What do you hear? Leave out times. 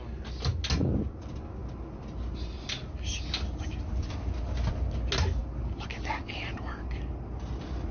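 Boat's inboard engines idling with a steady low rumble.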